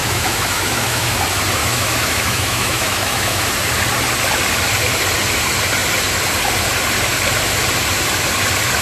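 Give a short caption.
Water splashing steadily into a koi holding tank, with a low steady hum underneath.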